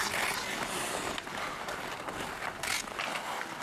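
Ice hockey skates scraping and hissing across outdoor ice, a steady grinding rush of blades. A few sharp clicks of hockey sticks and puck cut through it.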